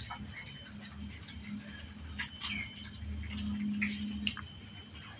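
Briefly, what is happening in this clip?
Cats and kittens eating shredded meat off a tile floor: scattered soft clicks of chewing, with short high chirps and a few low hums.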